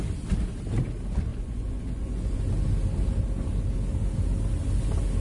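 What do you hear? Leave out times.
Car driving along a gravel road: a loud, steady low rumble of tyres and engine, with wind buffeting the microphone.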